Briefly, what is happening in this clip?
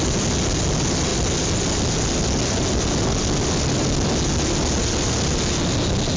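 Go-kart engine running steadily as the kart laps the track, very loud on an onboard microphone.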